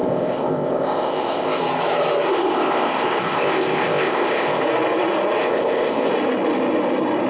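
Propeller aircraft engines droning steadily, with a slowly wavering pitch that grows a little louder about two seconds in.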